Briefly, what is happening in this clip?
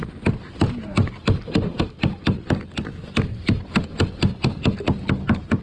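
Small hatchet repeatedly striking oysters on the wooden edge of a fishing raft, crushing the shells to scatter as chum for black bream.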